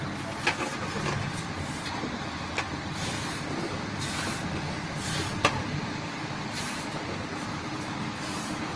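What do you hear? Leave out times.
A person blowing up a large latex balloon by mouth.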